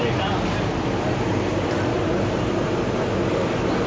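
Hot oil sizzling steadily in a large iron karahi as round patties deep-fry, over a constant rumble of street traffic and voices.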